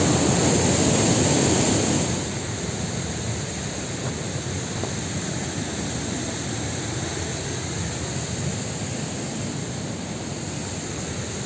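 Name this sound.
waterfall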